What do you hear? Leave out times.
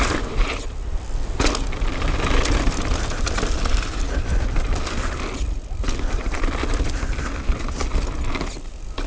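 Canyon Sender downhill mountain bike ridden fast over a rocky, gravelly trail: tyres crunching over stones, the chain and frame rattling with constant small knocks, under heavy wind rumble on the bike-mounted camera's microphone. The noise drops out briefly several times.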